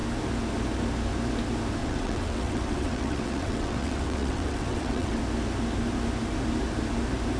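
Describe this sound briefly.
Steady background hum, with a few light clicks and taps from small fan parts and wires being handled on a bench.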